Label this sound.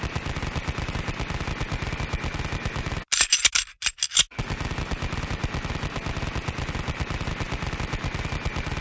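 rattle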